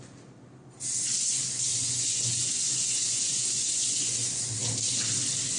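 Kitchen faucet turned on about a second in, water running steadily from the tap into a stainless steel sink.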